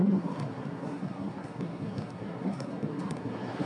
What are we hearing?
Soundscapes > Urban
Soundscape in the Puerto neighborhood of Valparaiso. We hear footsteps, metalic doors, people chatting in the distance and the sound of a cumbia through a device.